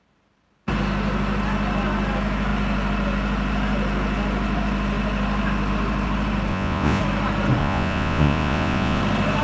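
Loud steady engine drone with a deep low hum, starting abruptly about half a second in, with a few light knocks near the end.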